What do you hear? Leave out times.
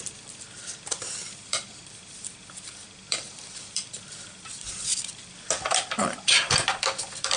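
Hand-cranked die-cutting machine being turned, with a steady crackle of clicks and grinding as the acrylic cutting plates holding a metal butterfly die roll through the rollers.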